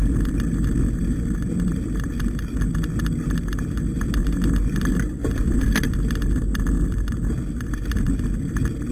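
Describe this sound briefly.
Steady low rumble of a mountain bike ride on a forest singletrack, picked up by a camera mounted on the rider or bike: wind on the microphone and vibration from the tyres and frame.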